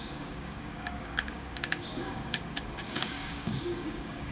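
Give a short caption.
Light, irregular clicks and ticks of a precision screwdriver bit working the small screws of a smartphone's inner metal frame.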